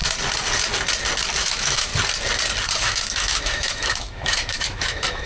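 Rapid airsoft fire: a dense, irregular crackle of many sharp clicks and taps, with short gaps about four and a half seconds in.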